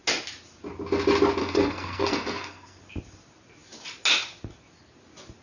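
Marker on a whiteboard, scrubbing and faintly squeaking for a second or two as a small shape is coloured in, with a few light clicks and taps of the markers around it.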